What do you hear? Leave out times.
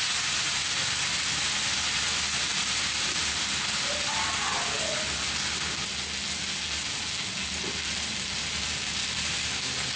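Pork steak sizzling in hot oil in a shallow metal pan, a steady hiss.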